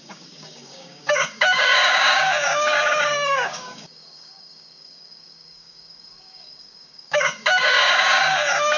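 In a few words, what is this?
rooster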